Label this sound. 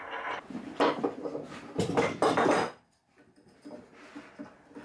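wood clamps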